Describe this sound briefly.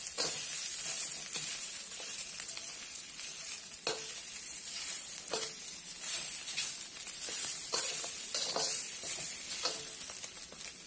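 Leftover roasted duck and chicken pieces sizzling as they drop into a hot wok.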